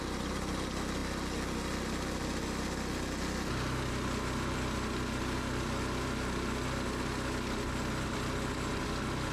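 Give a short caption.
Woodland Mills HM122 portable bandsaw mill running steadily, its gas engine under load as the band blade saws through a poplar log.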